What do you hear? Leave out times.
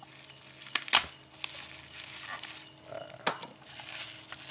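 Plastic wrapping crinkling and rustling as it is handled and cut open with a utility knife.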